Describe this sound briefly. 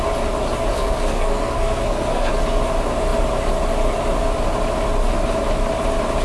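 Reef aquarium equipment running: a steady pump hum at one unchanging pitch over a low, even wash of circulating water.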